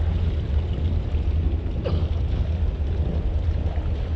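Low, steady rumble of a Sea Ray Sundancer cruiser's Mercruiser 7.4-litre inboard engine running at slow speed.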